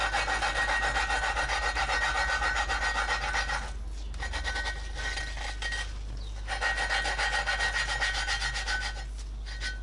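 A valve being lapped into its seat in a Classic Mini cylinder head with grinding paste, the lapping stick spun back and forth between the palms: a gritty, rapidly pulsing rasp of valve face on seat. It pauses briefly about three and a half and six and a half seconds in. The paste is regrinding the seat to a clean sealing face.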